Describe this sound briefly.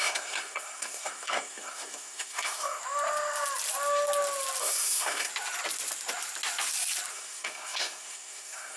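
Irregular knocks, clatters and rustling.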